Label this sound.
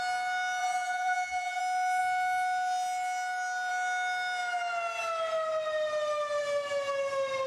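tornado siren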